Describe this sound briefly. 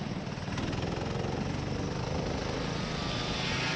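Minikart's Honda four-stroke engine heard onboard at racing speed, its note climbing as it accelerates and dropping off several times as it slows, over a steady rush of noise.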